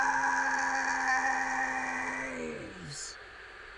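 A man's singing voice holds one long, steady note that drops in pitch and fades out about two and a half to three seconds in, followed by a short breath.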